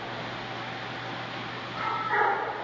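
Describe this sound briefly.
A dog barking and yipping in short bursts.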